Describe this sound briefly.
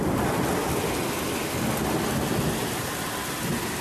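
Thunderstorm.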